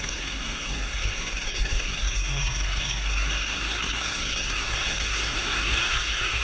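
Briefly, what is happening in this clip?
Go-kart engine running hard.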